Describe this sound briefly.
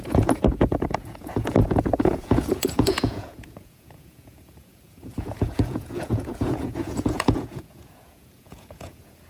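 Handling noise on a phone: fingers and hands knocking and rubbing against the phone's body near its microphone in two spells of rapid clattering.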